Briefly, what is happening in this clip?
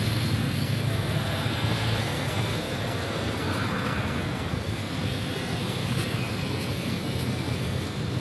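Street traffic, with cars and motorcycles passing close by as a steady low rumble.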